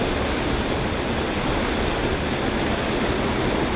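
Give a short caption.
Water pouring over a weir into a churning pool: a steady rush.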